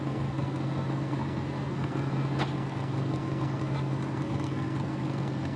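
Pro stock 4x4 pulling truck's engine idling steadily, hooked to the sled at the start line, a deep even hum.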